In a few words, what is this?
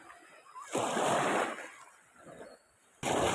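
waves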